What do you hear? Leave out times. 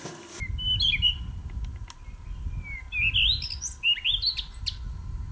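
Wild birds singing in the bush: three or four short phrases of quick chirps and rising whistles, over a steady low rumble.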